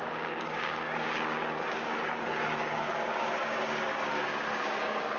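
A steady low engine drone with several even tones, fading out about four and a half seconds in, over a continuous noisy background haze.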